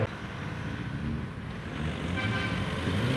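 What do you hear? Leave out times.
A lowered BMW E36 convertible drives past, its engine note falling in pitch as it goes by and away.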